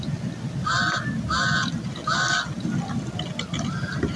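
A bird calling in the background: a short call repeated about every three-quarters of a second, with three louder calls in a row about half a second in.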